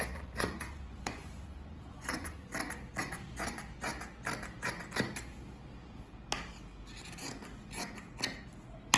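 Large tailor's shears cutting through cotton-viscose fabric on a table, the blades closing again and again in short snips with clicks from the pivot. A sharper click comes about nine seconds in.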